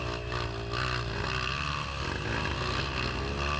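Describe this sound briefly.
Dirt bike engines revving up and down under load on a steep rocky climb, with scraping and clattering.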